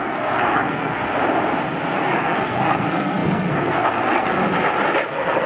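Loud, steady jet engine noise from four Blue Angels F/A-18 Hornets passing in diamond formation.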